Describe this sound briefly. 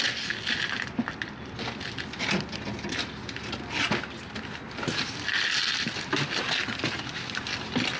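Hand bricklaying: a steel trowel scraping mortar and tapping bricks into place, an irregular run of scrapes and sharp knocks.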